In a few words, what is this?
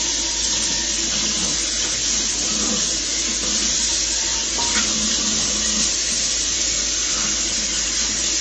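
faucet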